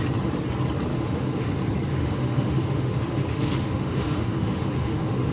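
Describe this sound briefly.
Steady low rumble of a pan of thick chilli sambal simmering on the stove. A few faint soft knocks come from pieces of fried fish being slid off paper into the sauce with a plastic spatula.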